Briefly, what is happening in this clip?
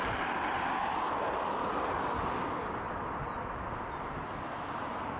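Class 70 diesel locomotive running light, its engine working steadily, mixed with steady road-traffic noise.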